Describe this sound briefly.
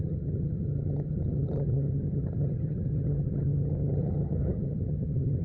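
Steady low rumble of motorcycle engines running among a large gathering of bikes, with people's voices in the background.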